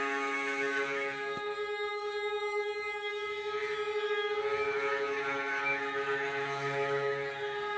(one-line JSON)
{"title": "Ankersmit and Chessex at Tuned City", "date": "2008-07-15 16:19:00", "latitude": "52.48", "longitude": "13.50", "altitude": "39", "timezone": "Europe/Berlin"}